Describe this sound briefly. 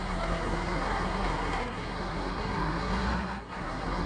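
Large wheel loader's diesel engine running under load as it pushes on a stuck excavator's arm.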